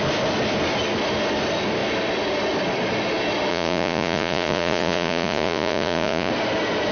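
Freight train of tank cars rolling past at close range: loud, steady rumble and wheel-on-rail noise, with a faint steady ringing note under it.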